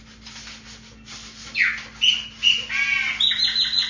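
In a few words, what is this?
blackbird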